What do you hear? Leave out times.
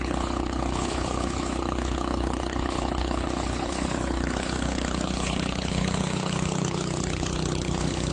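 Honda single-cylinder gasoline engine on a cement mixer running steadily, turning the mixer's belt-drive pulley.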